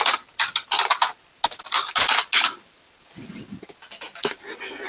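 Typing on a computer keyboard: quick runs of key clicks through the first two and a half seconds, then a few scattered, fainter taps.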